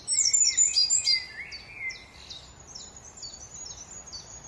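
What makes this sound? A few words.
bird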